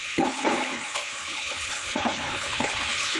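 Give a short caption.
Screwdriver levering and scraping in the seam of a Maruti WagonR manual gearbox's aluminium casing: irregular metal clicks and taps over a steady hiss, as the stuck case halves are slowly prised apart.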